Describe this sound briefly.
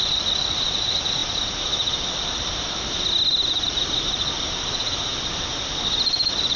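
Singing insects: a steady high-pitched trill.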